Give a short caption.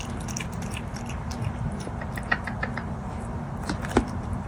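An opossum chewing a slice of pizza.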